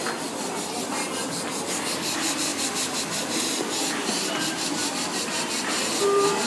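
Airbrush spraying paint in short, quick hissing puffs, several a second, as the artist works fine detail on a portrait.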